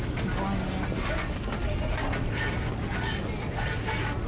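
Okonomiyaki sizzling on a large flat iron griddle, with repeated short scrapes and clacks of a spatula cutting and lifting pieces off the hot plate.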